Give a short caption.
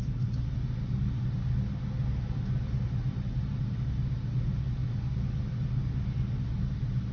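A steady low hum.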